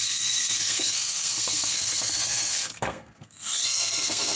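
DeWalt cordless drill spinning a wire wheel brush against rusty steel studs on a PTO plate, scrubbing off rust and grime with a steady whine and rasp. It stops briefly about three seconds in, then spins up again.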